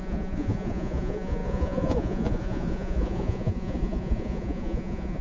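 Bajaj Pulsar NS160's single-cylinder engine running at cruising speed under heavy wind noise on the microphone. A short rising tone sounds about one and a half seconds in.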